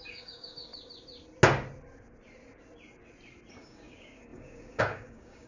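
A songbird calling in a quick run of about eight short high notes, then a lower series of notes a little later. Two loud sharp bangs, about three seconds apart, stand out above the birdsong.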